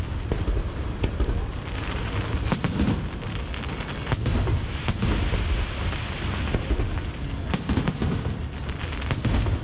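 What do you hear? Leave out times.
Aerial firework shells bursting in quick succession: a string of sharp bangs over a continuous low rumble of explosions.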